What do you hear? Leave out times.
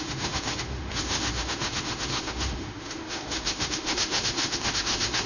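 Rusty steel parts of an old adjustable spanner being sanded by hand with abrasive paper: fast back-and-forth rubbing strokes.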